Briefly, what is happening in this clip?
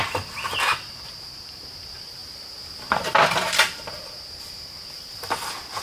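Steady high-pitched insect drone over irregular knocks, clatters and rustles of objects being handled, with a few louder knocks spread through.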